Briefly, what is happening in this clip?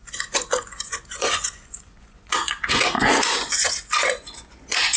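Hard plastic clicks, clatter and scraping as two wire connector clips are unclipped from the back of a bi-xenon headlight projector module and the module and its wiring are handled.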